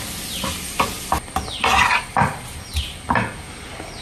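Wooden spatula stirring peeled boiled quail eggs in spiced oil in a small pan: a series of scrapes and light knocks against the pan, about every half second, stopping shortly before the end.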